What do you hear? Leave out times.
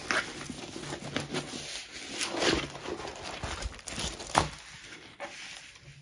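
Plastic-film-covered diamond painting canvas crinkling and rustling as it is rolled back on itself against a wooden tabletop to flatten it.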